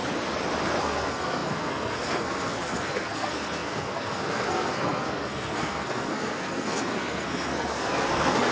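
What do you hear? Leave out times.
Whitewater river rapids rushing over boulders.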